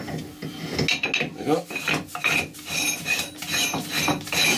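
A heavy steel chuck being worked onto a metal lathe's spindle nose by hand, with repeated metal-on-metal scraping and irregular clicks and knocks as it is lined up and seated.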